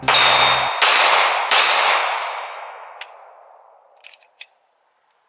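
Three shots from a 9mm Glock 19 pistol, under a second apart. Each is followed by the ringing of a hit steel target, fading over a couple of seconds. The last shot empties the magazine, and a few faint clicks follow.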